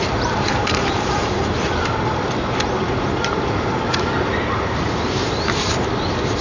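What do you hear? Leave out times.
Steady outdoor background noise with scattered short, high chirps and clicks.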